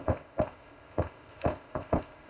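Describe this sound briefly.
Hands beating on a tabletop.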